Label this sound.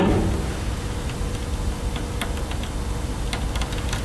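cello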